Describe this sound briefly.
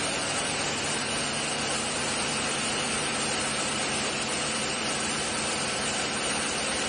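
Steady, loud running of a tugboat's marine diesel engines, an even mechanical din with a low hum, echoing in the enclosed engine room.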